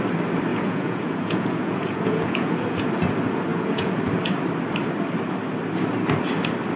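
Eating by hand from a steel plate: fingers squishing and mixing rice, with scattered small clicks and one sharper knock about five and a half seconds in, over steady background noise.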